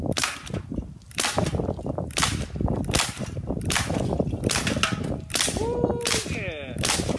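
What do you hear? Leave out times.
Benjamin Wildfire PCP air rifle fired rapidly at cans.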